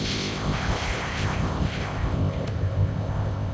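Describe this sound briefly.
Embraer ERJ-195 jet's CF34 turbofans on landing: engine noise through short final and touchdown, with a steady low rumble.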